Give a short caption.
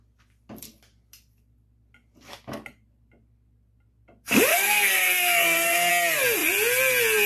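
Handheld angle grinder cutting through a 5/16-inch steel bolt held in locking pliers: a loud whine that dips in pitch each time the wheel bites into the metal.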